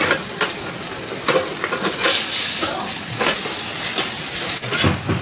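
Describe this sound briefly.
Spatula scraping and tossing masala-coated vegetable pieces in a hot non-stick frying pan, with sizzling.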